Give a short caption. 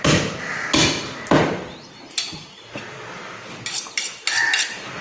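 Butcher's cleaver chopping beef bone on a wooden log chopping block.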